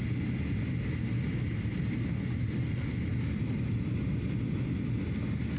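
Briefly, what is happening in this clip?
Jet airliner cabin noise at a window seat during the climb: a steady, deep drone of the engines and rushing air, with a faint high whine over it.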